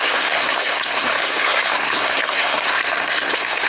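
Shallow Mhadei (Mandovi) river running over rocks: a steady, faint rush and trickle of water with scattered small ticks.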